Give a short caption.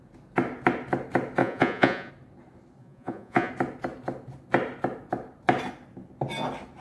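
Chef's knife chopping tomatoes on a cutting board.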